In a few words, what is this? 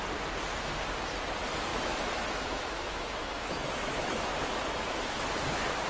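rushing noise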